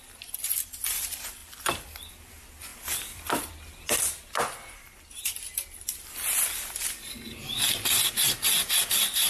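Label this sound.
saw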